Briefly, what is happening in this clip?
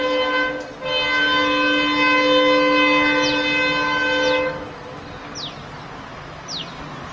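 Air horn of a WDP-4D diesel locomotive sounding a chord of several tones in repeated blasts.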